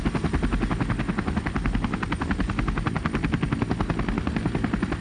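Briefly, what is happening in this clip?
Quadcopter drone's propellers and motors buzzing in flight, with a rapid pulsing and a steady high whine.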